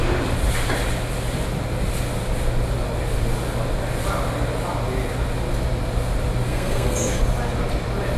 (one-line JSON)
{"title": "將軍漁港海鮮魚市, Jiangjun Dist., Tainan City - Seafood fish market", "date": "2018-05-08 15:47:00", "description": "In the Seafood fish market, Birds sound, Finishing the goods", "latitude": "23.21", "longitude": "120.09", "altitude": "2", "timezone": "Asia/Taipei"}